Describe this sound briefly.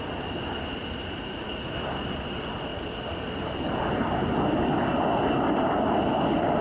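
AV-8B Harrier jet noise from its Pegasus turbofan.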